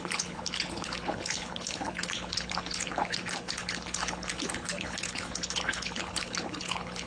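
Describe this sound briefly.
Several Pembroke Welsh Corgi puppies lapping milk from a shared dish.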